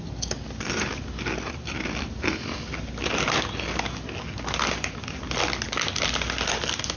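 Crunching and chewing of crunchy rolled tortilla chips, Takis-style, as two people bite in and eat them; irregular crisp crackles throughout.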